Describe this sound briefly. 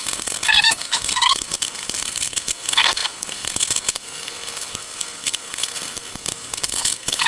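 Plastic parts of a WD My Book Essential external hard drive enclosure squeaking and clicking as the drive assembly is slid back into its shell: several short squeaks in clusters, with scattered clicks and rattles throughout.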